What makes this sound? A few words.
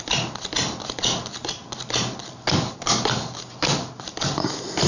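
trading cards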